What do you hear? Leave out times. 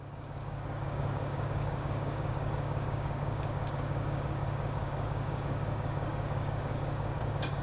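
Engine idling steadily with a low hum.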